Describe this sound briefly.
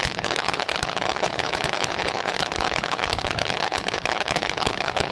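Many aerial firework shells bursting in quick succession: a dense, continuous crackle of bangs.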